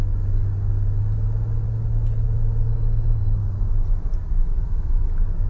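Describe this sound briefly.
Cabin noise of a Citroën C6 with a V6 diesel cruising at highway speed: a steady low rumble of engine and tyres.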